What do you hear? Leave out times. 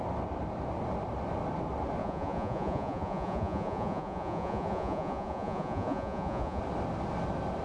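Burners of a large fire-test furnace firing: a loud, steady, even rushing noise.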